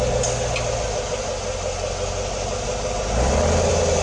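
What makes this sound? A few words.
car engine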